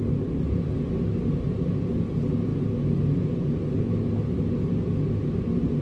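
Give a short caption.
Steady low background rumble and hum, with no distinct events.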